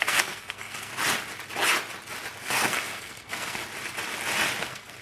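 Plastic crinkling and rustling in irregular bursts as bundles of artificial plastic fern and their wrapping are handled.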